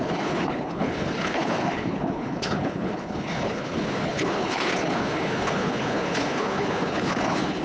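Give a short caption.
Industrial FIBC bulk-bag sewing machine stitching woven polypropylene bag fabric in bursts, with rapid mechanical clatter.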